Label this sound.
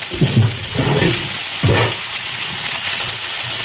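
frying pan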